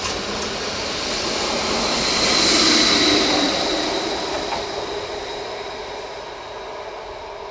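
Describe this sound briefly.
Class 75 (Stadler FLIRT) electric multiple unit passing close by.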